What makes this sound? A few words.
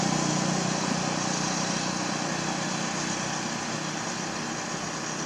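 ambient noise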